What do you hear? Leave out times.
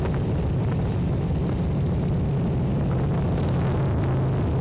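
Cruiser motorcycle engine running steadily at a slow riding pace, loud and low, heard from on the bike itself.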